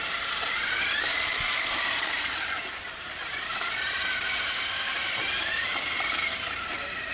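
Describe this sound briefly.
Electric drive motors of small wheeled robots whining, the pitch sweeping up and down several times as they speed up and slow down, with a few sharp clicks.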